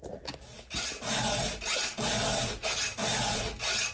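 Round chainsaw file rasping across the cutter teeth of a Husqvarna 2101's chain, sharpening the dull chain by hand. About five even strokes, starting about a second in.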